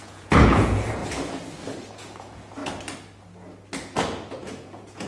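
A hard-shell suitcase is dropped heavily onto a table with one loud thud, followed by a few lighter knocks as it is handled and shifted on the tabletop.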